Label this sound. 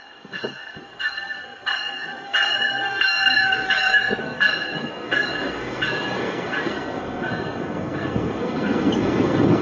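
commuter train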